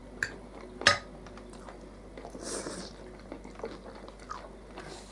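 Cutlery clinking against plates and quiet chewing of beetroot vinaigrette salad, with a sharp clink about half a second in.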